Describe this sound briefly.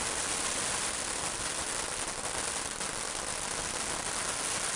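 A long string of firecrackers burning on the ground, going off in a loud, dense, unbroken crackle of rapid bangs.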